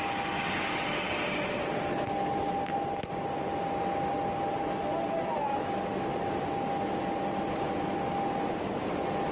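Steady roar of an aluminium holding furnace's burner firing system at full fire, with a thin, steady high whine running through it.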